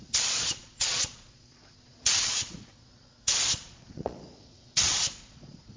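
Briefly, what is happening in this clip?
Gravity-feed compressed-air paint spray gun hissing in a quick series of short trigger pulls.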